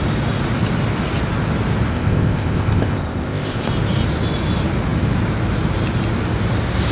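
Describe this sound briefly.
Outdoor ambience of small birds chirping in short high notes over a steady low rumble.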